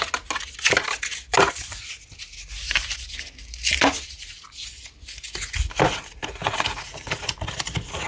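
Cardboard packaging of a Samsung Galaxy Note 10+ box being handled: a black accessory insert rustling and scraping as it is fitted back into the box, with three sharp taps about one and a half, four and six seconds in, the one at four seconds the loudest.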